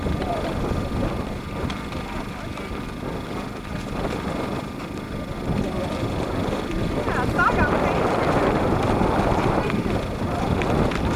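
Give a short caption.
Wind buffeting the microphone in a steady low rumble.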